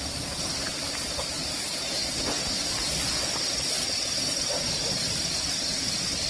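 Steady high-pitched chorus of insects in summer vegetation, with one faint knock about two and a half seconds in.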